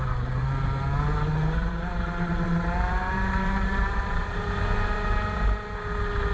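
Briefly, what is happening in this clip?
Engine running on test.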